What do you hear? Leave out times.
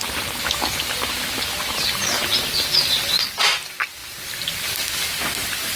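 Sun-dried pork pieces deep-frying in hot oil in a metal wok: a steady sizzle, with scrapes and clinks of a metal spatula turning the pieces against the wok.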